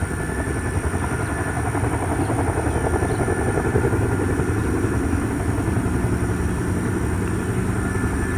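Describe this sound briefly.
Boeing CH-47 Chinook's tandem rotors and twin turboshaft engines running as it taxis.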